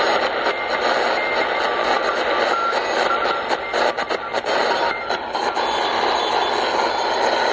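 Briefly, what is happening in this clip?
Shortwave static and hiss from a Grundig field radio tuned around 7025 kHz, with short repeated beeping tones coming and going through the noise.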